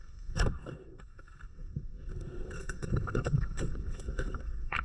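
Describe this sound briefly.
Underwater river ambience heard through a diver's camera: a low steady rumble with faint scattered clicks.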